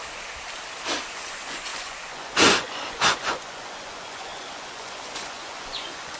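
Leafy tree branch rustling in a few short bursts as it is handled to pick berries, one burst much louder than the rest, over a steady outdoor hiss.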